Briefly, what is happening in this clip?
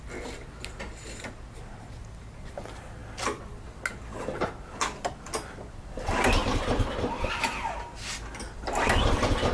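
Gravely walk-behind lawn mower's engine being pull-started.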